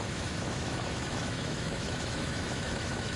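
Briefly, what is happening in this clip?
Motorcycles running steadily at road speed, heard from one of the bikes: a continuous engine drone mixed with wind rushing over the microphone.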